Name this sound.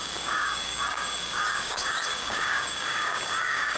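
crow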